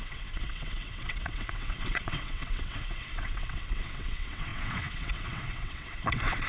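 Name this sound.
dog sled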